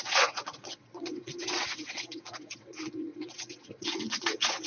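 2013-14 Panini Select basketball card pack being torn open by hand: quick, irregular crinkling and rustling of the wrapper as the cards are pulled out.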